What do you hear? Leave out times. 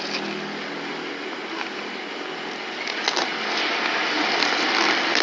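Handling of a shrink-wrapped cardboard fireworks box: a few sharp taps and clicks.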